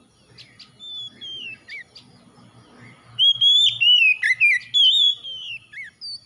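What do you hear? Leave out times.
Oriental magpie-robin singing.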